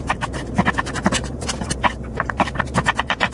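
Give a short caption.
Kitchen knife chopping winter melon into cubes on a wooden cutting board.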